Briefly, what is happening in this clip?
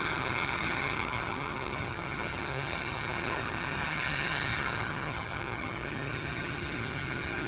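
Boeing 737 jet engines running at low taxi power: a steady whine over a rumbling roar. Gusty wind buffets the microphone.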